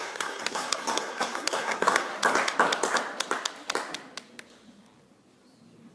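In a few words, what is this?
clapping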